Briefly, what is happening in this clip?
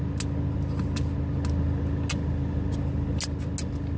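Steady low hum of a car idling, heard inside the cabin, with scattered sharp clicks and crackles from a plastic iced-coffee bottle being handled and its cap twisted.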